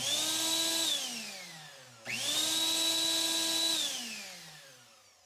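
High-powered blender motor (over 1,000 W) switched straight onto mains with no speed control, twice. Each time it spins up almost at once to a steady high whine at full speed, runs for a second or so, then is cut off and winds down with a falling whine.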